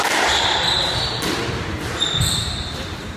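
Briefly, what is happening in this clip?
Squash rally on a wooden-floored court.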